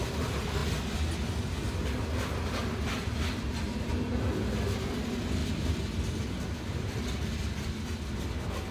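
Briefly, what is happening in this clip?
Freight cars of a long mixed freight train rolling past at a grade crossing: a steady rumble of steel wheels on rail, with many short wheel clicks.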